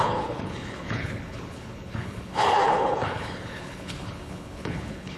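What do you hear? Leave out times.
A man breathing hard while doing fast cross-body mountain climbers, with three loud, forceful breaths.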